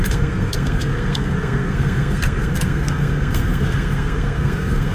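A few light plastic clicks and taps as wire ends are pushed into an electrical plug and its housing is handled, over a steady low background hum.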